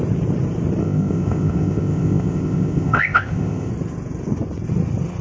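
Motorcycle running along a wet road, a steady engine-and-road hum. About two and a half seconds in, two short rising chirps sound in quick succession.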